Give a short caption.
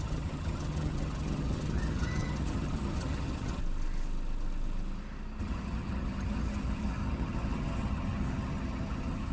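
Irisbus Citelis Line city bus's diesel engine idling steadily, heard from inside the passenger cabin.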